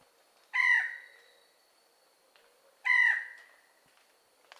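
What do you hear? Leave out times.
Peacock calling.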